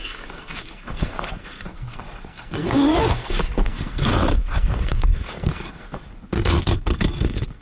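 Heavy tent canvas rustling and scraping as hands pull it and fasten it along the tent's wooden base rail, with a quick run of sharp knocks late on.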